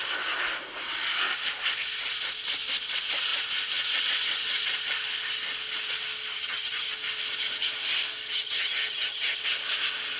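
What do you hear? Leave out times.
Dog grooming dryer blowing a steady rush of air through its hose nozzle onto a wet coat, with a constant motor hum underneath; the airflow's loudness wavers slightly as the nozzle moves.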